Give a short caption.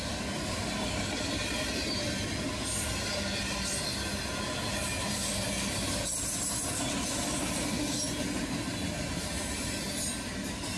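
A freight train's autorack and boxcars rolling past: a steady rumble and clatter of steel wheels on the rail, with brief high-pitched wheel squeals.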